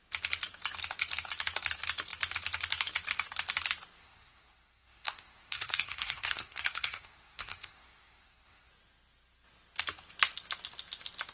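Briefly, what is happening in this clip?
Typing on a Leopold FC750R mechanical keyboard with Cherry MX Blue clicky switches, springs lubricated.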